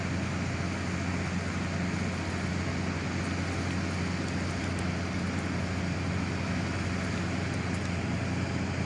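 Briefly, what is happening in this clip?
Steady rushing noise over a constant low hum.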